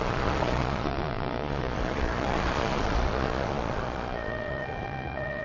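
Steady rushing street noise of traffic and wind. About four seconds in, a two-tone emergency vehicle siren starts up, switching between a low and a high pitch about every half second.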